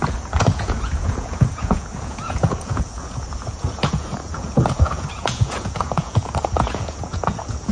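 A horse's hooves striking a dirt woodland trail at a walk: irregular knocks, several a second, over leaf litter and sticks.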